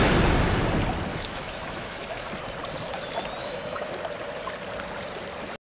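A loud rushing noise swells at the start and fades over about two seconds into a quiet, steady hiss with a faint held tone, a few small ticks and a brief high whistle near the middle. The sound cuts off abruptly at the end.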